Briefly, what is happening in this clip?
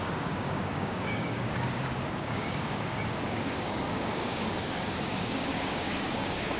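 Downtown street traffic noise: a steady wash of car engines and tyres on the road.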